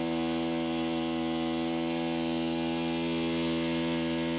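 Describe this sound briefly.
Small portable fire pump engine running steadily at high speed, pushing water through the hose line to the crew. Its note stays at one unchanging pitch throughout.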